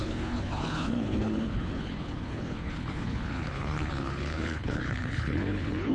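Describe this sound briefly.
Four-stroke single-cylinder engine of a KTM 350 SX-F motocross bike heard on board, revving up and down over and over as the throttle is opened and closed around the track.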